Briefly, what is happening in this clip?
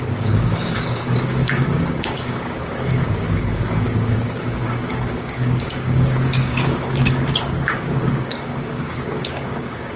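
Irregular clicks from someone working at a computer, some single and some in quick runs of three or four, over a faint low steady hum.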